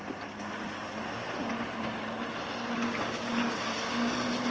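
Steady engine drone from a motorised watercraft, holding one pitch and growing slowly louder, over wind and water noise.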